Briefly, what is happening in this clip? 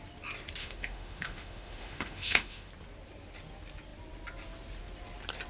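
A blade cutting into and scraping out small green gumukh fruits: scattered light clicks and scrapes.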